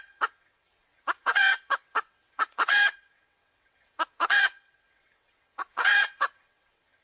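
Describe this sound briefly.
Hen junglefowl calling.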